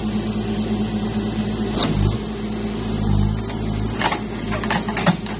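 Case backhoe loader's diesel engine running steadily under hydraulic load as the backhoe digs, with a few sharp clanks near the end.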